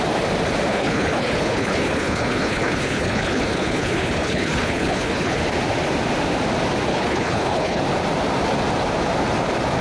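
Fast mountain stream rushing over rocks: a steady, unbroken rush of water.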